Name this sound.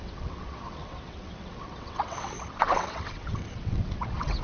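fish splash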